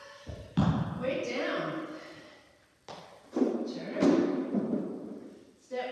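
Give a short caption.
A woman's short vocal sounds between breaths.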